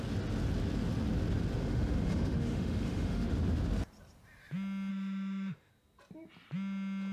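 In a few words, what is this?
phone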